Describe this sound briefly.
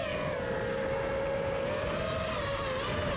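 Small multirotor drone's electric motors and propellers whining, the pitch wavering up and down with the throttle as it banks and swoops.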